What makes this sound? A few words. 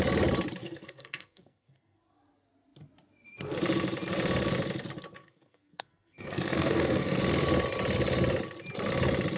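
sewing machine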